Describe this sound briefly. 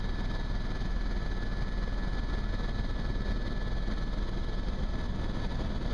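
Helicopter in flight heard from inside the cabin: a loud, steady drone of rotor and engine, with a thin steady high whine over it.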